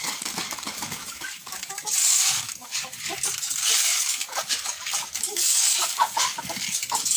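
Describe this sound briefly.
A flock of chickens clucking in short calls as they crowd in to feed, with many small pecking ticks over a steady hiss.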